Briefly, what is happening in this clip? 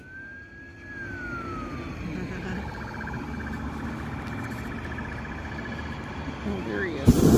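Hot air balloon's propane burner firing in blasts overhead.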